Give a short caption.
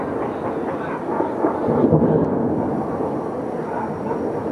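Fireworks display booming in a continuous rolling rumble like thunder.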